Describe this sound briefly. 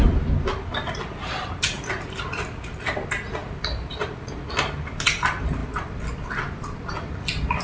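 A person chewing raw vegetables: faint, irregular crisp crunches and small mouth clicks.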